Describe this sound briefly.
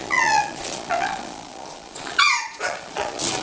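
Six-week-old bulldog puppies yelping and whimpering as they play-fight.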